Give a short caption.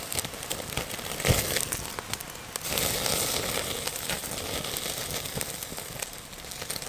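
Tomahawk steak sizzling on a grill grate over an open fire.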